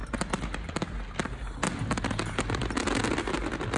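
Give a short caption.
Aerial fireworks display: a dense, rapid volley of shell bursts and crackle, bangs following one another with hardly a gap.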